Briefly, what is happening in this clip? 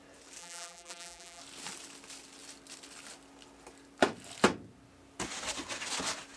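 Plastic wrapping crinkling as the plastic-wrapped parts of a resin wash-and-cure station are handled, with a few sharp knocks as pieces are set down on the table, over a faint steady hum.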